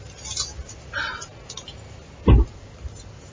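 Paper yarn labels rustling as they are handled, with a single dull thump about two and a half seconds in.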